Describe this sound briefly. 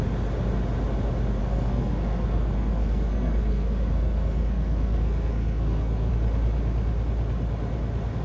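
Steady engine and road noise heard from inside a vehicle driving on a highway.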